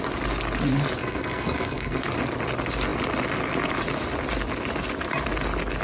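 A wooden spoon stirring leafy spinach into a steel pot of boiling chicken broth: a steady bubbling hiss with the rustle of the leaves, and a few sharp knocks of the spoon against the pot, the loudest about five seconds in.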